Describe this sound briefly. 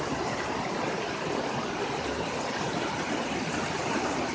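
Running water from a mountain spring and its stream: a steady, even rush that does not change.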